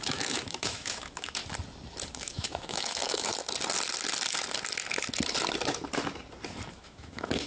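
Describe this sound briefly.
Clear plastic wrapping being peeled and torn off a large plastic Easter egg, crinkling throughout.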